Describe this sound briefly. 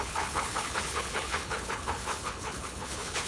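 A large brindle mastiff-type dog panting steadily with its tongue out in the summer heat.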